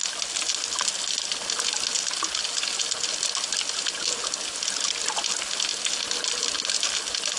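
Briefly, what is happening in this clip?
Underwater ambience picked up by a submerged camera over a seagrass bed: a dense, steady crackle of fine clicks and ticks, with a few sharper clicks standing out.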